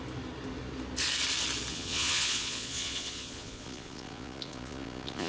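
A rushing, hissing sound of liquid lasting about two seconds, then a sharp clack near the end, over a steady low hum.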